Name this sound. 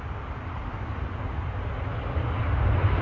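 jet airliner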